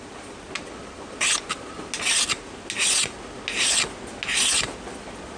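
Hand file rasping across an aluminium part in about six short, separate strokes, starting about one and a half seconds in.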